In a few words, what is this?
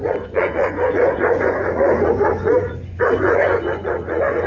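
dog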